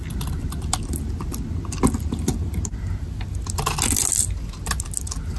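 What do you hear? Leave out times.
Snap-off utility knife blade shaving and carving a bar of soap: a run of crisp, crumbly scrapes at an irregular pace, with a few louder cuts now and then.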